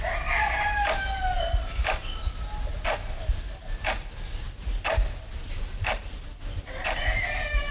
Shueilin Township, Yunlin - Clock
Clock, Rode NT4+Zoom H4n
雲林縣(Yunlin County), 中華民國, 14 January 2012, 06:45